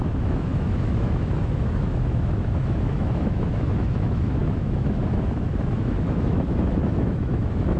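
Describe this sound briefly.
Steady wind rush and low rumble on the microphone of a camera riding on a vehicle driving along a road.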